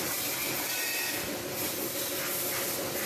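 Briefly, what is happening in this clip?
High-pressure washer running steadily: the pump motor's constant hum under the hiss of the water jet spraying onto a motorcycle.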